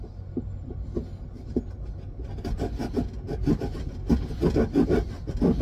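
Small hand saw cutting a notch into a wooden stick with back-and-forth strokes, faint at first, then louder and faster from about halfway, about four strokes a second.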